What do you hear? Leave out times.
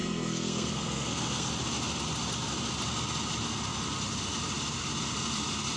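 Tracked rice combine harvester running steadily while it cuts and threshes rice, its engine drone constant.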